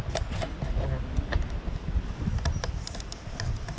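Wind rumbling on a handheld 360 camera's microphones, with a few sharp clicks.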